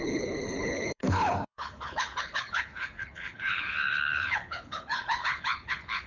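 High-pitched screaming voice in rapid, choppy bursts, with one longer held cry about three and a half seconds in, after a short loud burst near the start.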